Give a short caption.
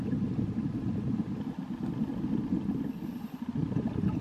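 Scuba diver breathing through a regulator underwater, heard from a camera in its housing: a short hiss of each inhale.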